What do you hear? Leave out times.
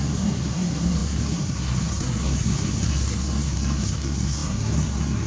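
An engine running steadily at idle, a low, even drone that holds its pitch.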